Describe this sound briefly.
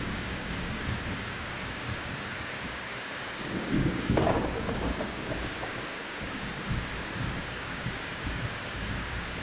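Thunderstorm: thunder rumbling over steady rain.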